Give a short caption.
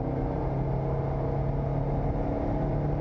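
Race car engine heard from inside the cockpit, pulling hard around the track.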